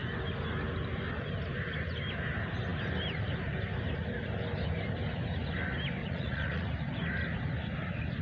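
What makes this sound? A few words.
crow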